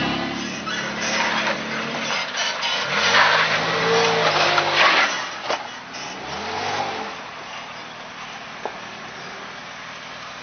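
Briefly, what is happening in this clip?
An off-road vehicle driving slowly over a rough dirt trail, heard as a steady low rumble from on board.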